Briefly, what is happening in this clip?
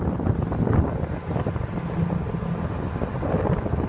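Motorboat under way, its engine running steadily beneath heavy wind buffeting on the microphone.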